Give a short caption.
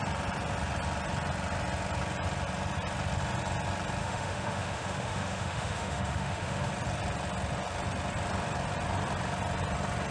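The crack filler-sealer unit's engine running steadily as it pumps hot sealant through the hose to the hand wand.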